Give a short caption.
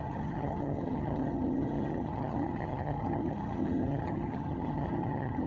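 Off-road enduro motorcycle engine running hard on a dirt trail, its note wavering as the throttle opens and closes, heard from the rider's helmet-mounted camera.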